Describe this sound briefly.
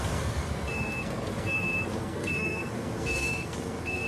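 Takeuchi TL12V2 compact track loader's diesel engine running hard while its Denis Cimaf 180D mulcher head grinds brush, with a few louder surges as it bites into material.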